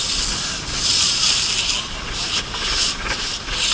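Sponge staff scrubbing in and out of the bore of a reproduction 1841 field 12-pounder cannon after firing, a rasping swish: one long scrub over the first two seconds, then a run of shorter, quicker strokes.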